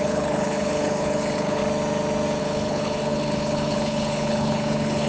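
The electric pump unit of a 240-volt AC Rainman watermaker runs with a steady hum as its high-pressure valve is turned gradually to bring the reverse-osmosis membranes up to working pressure.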